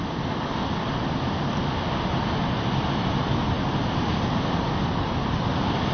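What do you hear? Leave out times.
Heavy ocean surf breaking and churning over rocks: a steady rush of water with no single standout crash.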